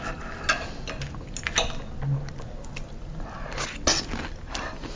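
Metal fork and knife scraping and clinking against a ceramic plate while cutting through poached eggs, with a few sharp clinks spread through.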